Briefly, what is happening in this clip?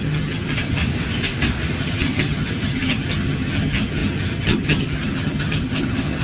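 Small tourist train's open carriage in motion: a steady low rumble with frequent clattering rattles.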